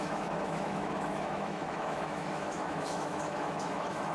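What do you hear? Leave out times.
Zanussi Super Jetsystem front-loading washing machine in a rinse, its drum turning the wet laundry with a steady sound of rushing, sloshing water.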